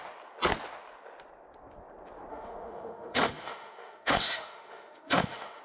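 Six semi-automatic pistol shots fired rapidly in pairs during a practical-shooting stage, with a pause of about three seconds after the first pair. The fourth shot is followed by a brief metallic ring.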